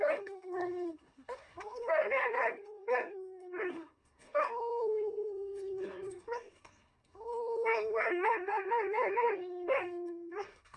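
A shepherd-type dog howling: about five long howls, each sliding slowly down in pitch, with short breaks between them and a wavering, yodel-like stretch in some.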